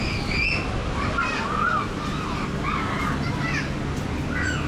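Wind buffeting the microphone in a steady low rumble, with scattered short high-pitched calls over it.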